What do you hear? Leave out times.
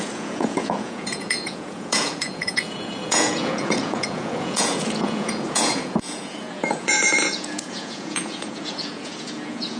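Hammer tapping a steel chisel to drive the old bearing inner race (cone) off a front wheel hub.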